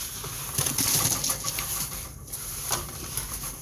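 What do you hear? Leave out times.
Guinea pig purring, a low rumble that runs steadily.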